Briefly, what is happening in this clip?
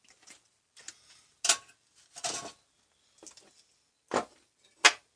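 Tools and small parts being handled on a wooden workbench: an irregular string of short knocks, clicks and clatters as a solder spool, a soldering iron and tweezers are put down or picked up and a plastic charger housing is shifted.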